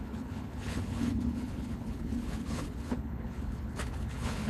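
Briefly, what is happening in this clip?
Wind rumbling on the microphone with a steady low hum, and scattered clicks and knocks as the vacuum's parts and packaging are handled.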